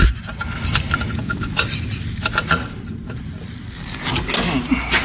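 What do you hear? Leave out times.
Hand tools working on a car's brake master cylinder: a ratchet wrench clicking and metal clinking while the master cylinder's mounting nuts are loosened.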